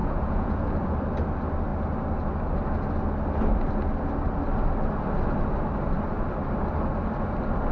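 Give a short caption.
Scania K124 360 coach driving steadily at cruising speed, heard from the driver's seat: a constant low drone from its 12-litre inline-six diesel with tyre and road noise, and a few faint ticks.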